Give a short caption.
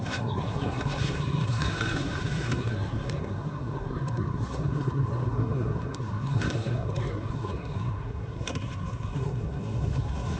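Husqvarna Automower robotic lawn mower running as it drives across grass: a steady low hum with a thin faint whine over it and a few light clicks.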